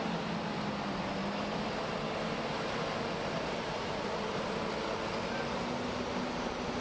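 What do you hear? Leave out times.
New Holland T8 tractor's engine running steadily.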